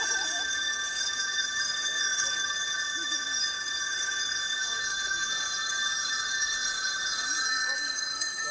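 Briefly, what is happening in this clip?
A crowd's colour-coded handbells ringing together in a sustained, shimmering chord of several held notes.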